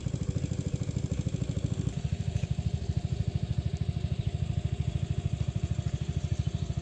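A small engine running steadily, with a rapid, even chugging beat.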